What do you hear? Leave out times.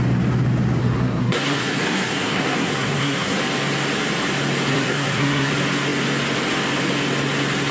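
Tour speedboat's engine running at speed under a rush of wind and water.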